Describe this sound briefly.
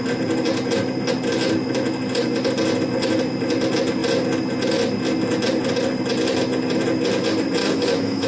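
Metal lathe running slowly under a VFD during a threading pass, cutting a 5 TPI Acme thread in a bronze nut. Its drive and gearbox give a steady hum and whine, with rapid irregular ticking and clicking throughout.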